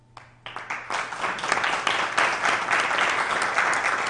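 Small audience applauding: after a brief quiet moment the clapping starts less than a second in and quickly builds into steady, dense applause.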